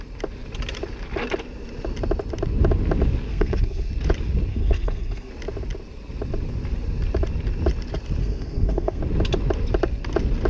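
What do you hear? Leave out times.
Mountain bike descending a dirt and gravel trail: wind buffeting the helmet-mounted camera's microphone, with the tyres crunching over gravel and the chain and frame rattling over the bumps. The wind noise swells and fades with speed.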